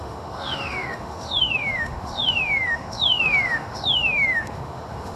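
Male northern cardinal singing: a series of five loud, clear whistles, each sliding down in pitch, repeated evenly about one a second.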